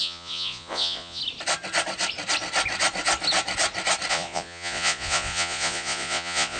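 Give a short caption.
Raw potatoes being grated by hand on a grater: a long run of quick, rhythmic rasping strokes with a few short pauses.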